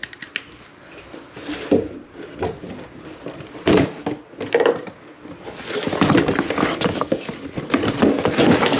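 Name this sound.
paper bag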